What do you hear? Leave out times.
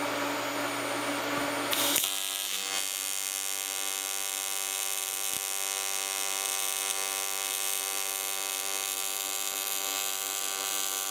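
AC TIG arc from an HTP Invertig 221 welding aluminium, buzzing steadily.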